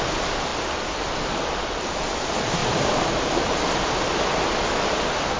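Steady rushing noise with no tone or beat, swelling slightly about halfway through.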